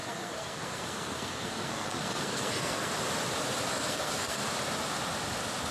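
Sea surf washing and breaking over a rocky reef shore, a steady rushing wash that grows louder about two seconds in.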